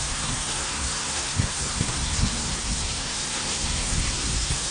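Gega waterfall's steady rush of falling water, a hiss-like roar that holds level throughout, with irregular low rumbles underneath.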